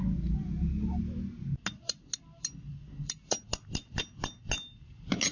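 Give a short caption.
Hammer tapping a steel roller pin into a pipe cutter's frame.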